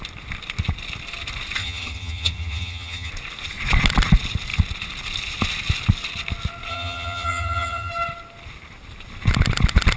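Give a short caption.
Mountain bike rattling and knocking over loose rock on a fast descent, with wind rushing over the camera.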